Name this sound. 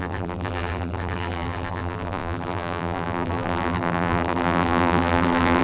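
traffic noise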